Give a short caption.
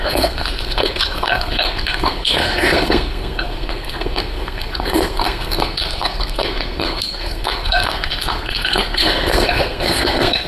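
Porridge being slurped from a ceramic bowl held to the mouth. Wooden chopsticks scrape and click against the bowl rim many times, with chewing in between.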